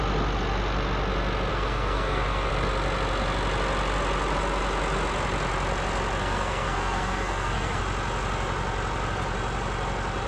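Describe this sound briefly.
An engine running steadily: a low even hum under a dense steady hiss.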